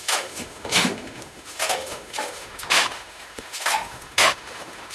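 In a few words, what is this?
hoe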